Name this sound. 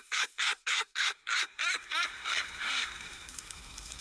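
laughter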